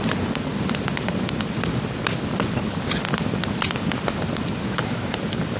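Wood campfire burning, crackling with irregular sharp pops, several a second, over a low steady rush.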